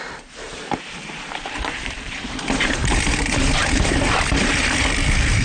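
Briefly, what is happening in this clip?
Mountain bike riding over a dirt and rock singletrack.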